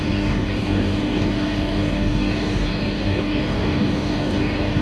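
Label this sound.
hum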